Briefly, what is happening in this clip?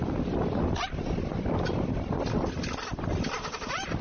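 Metal clatter and knocks of hand tools working on a car's front suspension, ending with a loud hammer blow on the control arm's ball joint.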